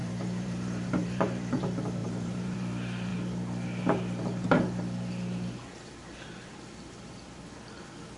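A steady electrical hum that cuts off suddenly about five and a half seconds in, with a few light knocks and taps over it, the two loudest a little past halfway.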